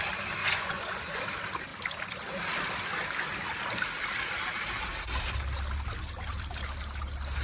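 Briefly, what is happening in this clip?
Shallow creek water trickling and babbling over rocks, with a few scattered knocks.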